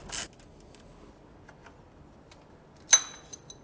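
A few short ratchet clicks and scrapes at the start, then quiet. About three seconds in comes a sharp metal clink that rings briefly, followed by a couple of light ticks: socket tools on the oil pump sprocket nut of a BMW M54 engine.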